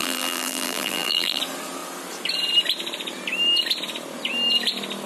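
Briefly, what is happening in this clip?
Prinia (prenjak) calling.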